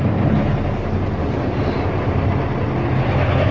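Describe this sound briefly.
Tractor-trailer's diesel engine running, heard from inside the cab while the truck moves at low speed.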